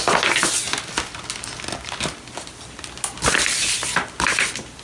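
Crinkling and rustling of a picture book being handled as it is opened and its pages turned, in a string of short rustles.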